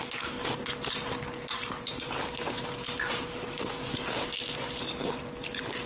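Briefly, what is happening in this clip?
Close-miked chewing of crunchy shredded green papaya salad (som tam).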